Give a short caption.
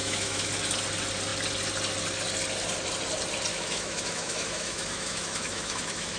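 Reef aquarium's water circulation: a steady rush of moving water over a low, constant electric hum from the pumps.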